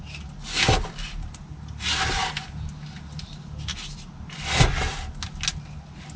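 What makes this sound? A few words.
wooden spoon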